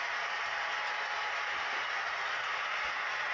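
Model diesel locomotive with a sound decoder running on the layout: a steady, even running noise without breaks.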